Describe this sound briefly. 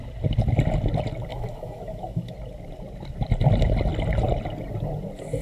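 Underwater scuba breathing through a regulator.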